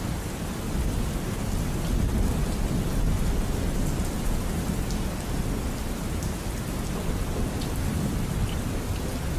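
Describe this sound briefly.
Steady rain with a deep low rumble under it.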